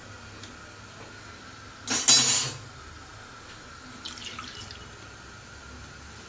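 A short burst of running or splashing water about two seconds in, lasting under a second, over a faint steady hum. A few faint light scrapes follow.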